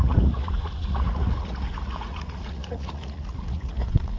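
Small dogs paddling and splashing in shallow lake water at the shore, a scatter of short splashes over a steady low rumble, with one sharp knock shortly before the end.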